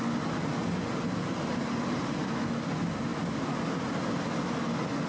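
Stuttgart S-Bahn electric multiple-unit train running along the platform in an underground station: a steady rumble of wheels and running gear with a faint, even electric hum.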